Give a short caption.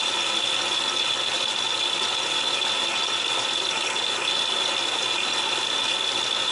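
Miele Touchtronic W3033 front-loading washer taking in water: a steady rushing hiss with a high whine as water sprays into the drum, over the clicking and rattling of the turning drum and load.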